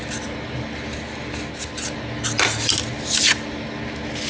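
Two sharp clicks about a third of a second apart, a little past halfway, then a brief papery rustle, from hands handling a craft tag and paper pieces on a tabletop. A faint steady hum runs underneath.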